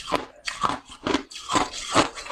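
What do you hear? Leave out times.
Close-miked biting and chewing of a chunk of packed shaved ice.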